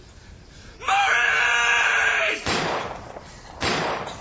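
A high-pitched held vocal cry starting about a second in and lasting about a second and a half, followed by two sharp bangs about a second apart.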